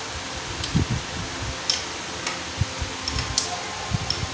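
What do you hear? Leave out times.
Spanner and oil drain bolt on a Yamaha YBR-Z engine being screwed in and tightened: scattered light metal clicks and a few low knocks, irregularly spaced, over a steady hiss.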